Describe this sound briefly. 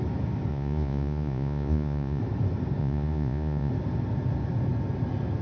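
Cummins ISL9 diesel engine of a 2010 NABI 416.15 transit bus, heard from inside the bus as it drives, a steady drone with slowly drifting pitch.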